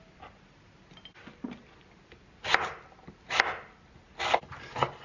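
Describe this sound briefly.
Knife slicing apples into chunks on a wooden cutting board.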